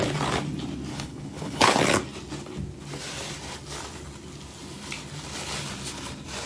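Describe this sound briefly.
Paper napkin rustling and crinkling as it is handled and wiped across the mouth.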